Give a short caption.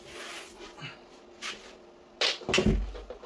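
Hands working in the open deck of an electric scooter, a run of irregular clicks, taps and small clattering knocks of plastic and metal parts.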